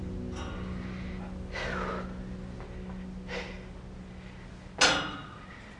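A climber's heavy breathing, several breaths a second or so apart, with a louder sharp gasp about five seconds in, over a faint steady hum.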